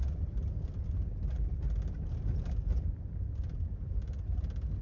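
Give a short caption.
A car driving along a town street: a steady low rumble of engine and road noise, with small clicks and rattles scattered through it.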